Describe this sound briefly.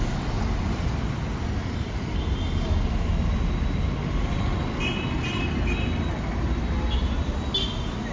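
Street traffic: cars, motor scooters and auto-rickshaws passing with a steady engine and tyre rumble.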